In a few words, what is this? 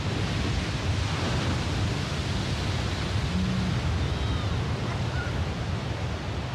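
ocean waves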